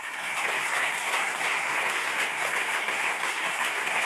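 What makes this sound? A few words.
applause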